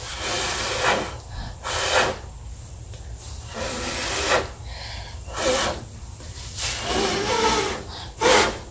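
A person blowing hard through pursed lips onto thinned wet acrylic paint, pushing it across the canvas into wave shapes. The blowing comes as a string of short hissing puffs, about one a second, with a breath drawn in between.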